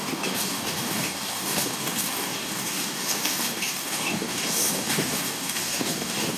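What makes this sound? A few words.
freight train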